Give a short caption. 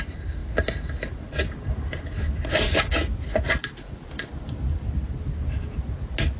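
Clear plastic film being peeled off a plastic gummy-candy tray.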